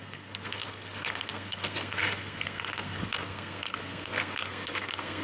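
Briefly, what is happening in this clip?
A hand-held stone knocked and rubbed against a reddish rock on gritty concrete.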